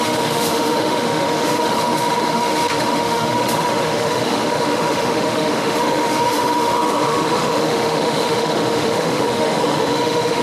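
A steady mechanical hum of room noise, like an air conditioner, with a thin steady high whine over it.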